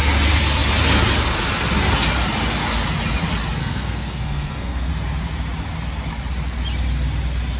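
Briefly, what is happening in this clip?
Semi truck's diesel engine running steadily.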